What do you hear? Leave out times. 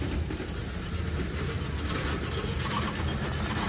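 Freight train of gondolas and boxcars rolling past close by: steel wheels running on the rails with a steady low rumble.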